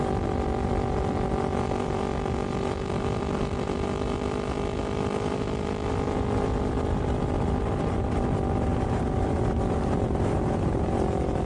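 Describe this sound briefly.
Sport motorcycle engine running at a steady cruising speed.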